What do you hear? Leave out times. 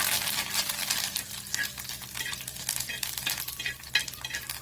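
Curry leaves and dried red chillies sizzling in hot oil in a clay pan, the tempering for the curry.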